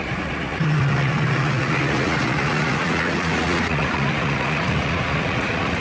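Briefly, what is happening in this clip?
Heavy goods truck's diesel engine running as the truck manoeuvres.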